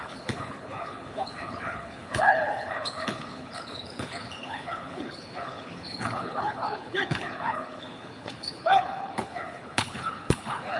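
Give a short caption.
Basketball bouncing on a hard court in irregular sharp thuds, with players' shouts and calls in between.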